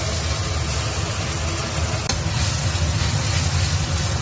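Chopped scallions and soybean paste sizzling in hot oil in a wok while being stirred with a metal ladle, over a steady low rumble. There is a light click about halfway through.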